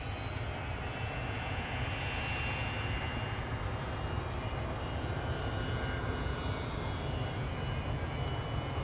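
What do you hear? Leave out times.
The two tail-mounted Pratt & Whitney JT8D-200-series turbofans of a McDonnell Douglas MD-82 at takeoff power during the takeoff roll. A steady jet roar with a high whine over it grows steadily louder as the airliner accelerates down the runway.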